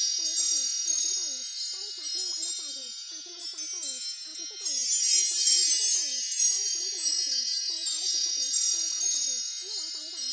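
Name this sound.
wind chimes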